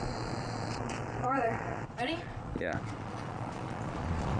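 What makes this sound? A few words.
ambient noise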